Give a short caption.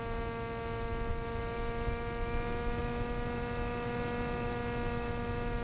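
Model aircraft's motor and propeller heard from close by, from the camera riding on it.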